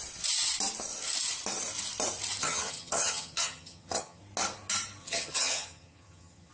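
A perforated steel skimmer scraping and knocking against an aluminium kadai as dry-roasted chana dal is scraped out and rattles onto a steel plate. Irregular metal scrapes and clinks come a few a second over a low steady hum.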